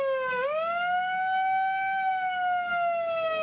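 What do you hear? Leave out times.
A megaphone's built-in siren wailing as an alarm.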